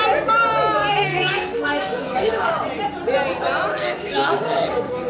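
A group of women chattering, several voices talking over one another.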